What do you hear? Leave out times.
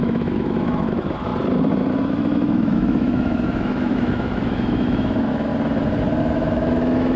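Small vehicle engine running under way, its pitch rising and falling again and again as it speeds up and eases off.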